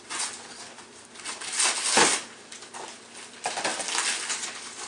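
Wrapping paper and gift packaging rustling and crinkling as it is handled, in several uneven bursts, the loudest about two seconds in.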